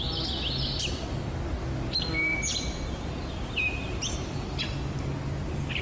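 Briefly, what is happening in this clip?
Gray catbird singing.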